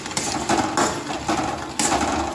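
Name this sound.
spoon stirring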